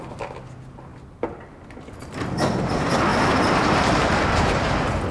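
A key rattling and a lock clicking, then an overhead garage door being raised, a steady rolling noise from about two and a half seconds in.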